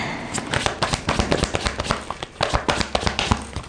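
A deck of tarot cards being shuffled by hand: a quick, irregular run of crisp card flicks and clicks.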